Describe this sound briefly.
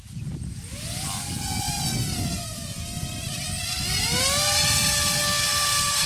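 Electric VTOL quadplane's motors and propellers spinning up for takeoff, with a wavering, rising whine under a low rumble.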